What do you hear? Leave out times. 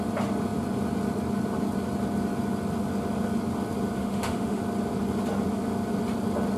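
Blomberg WNF9448 front-loading washing machine running with a steady hum as its drum turns the wet load of dog bedding, ahead of the final spin. A few faint ticks sound over the hum.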